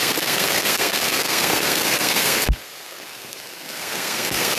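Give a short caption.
Steady rain falling on the forest floor's leaves, with many small scattered drop ticks.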